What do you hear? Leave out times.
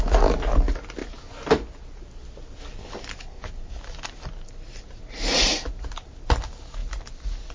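Clear plastic bag crinkling and rustling as a Topps Finest football card box is worked out of it.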